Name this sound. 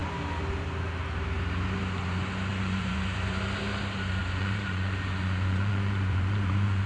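wheel loader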